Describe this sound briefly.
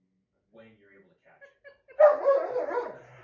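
Dog barking during rough play among a German Shorthaired Pointer and two Irish Setters.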